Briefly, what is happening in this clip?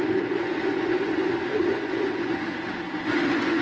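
Vitamix blender motor running steadily, blending fruit and water into a thick smoothie.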